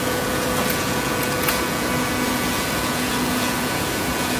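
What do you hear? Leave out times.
Fully automatic horizontal hydraulic baler running: its motor and hydraulic pump make a steady mechanical hum.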